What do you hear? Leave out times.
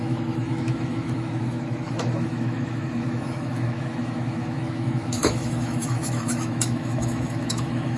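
A whisk and a spoon clinking and scraping against a metal saucepan as thick gravy is stirred.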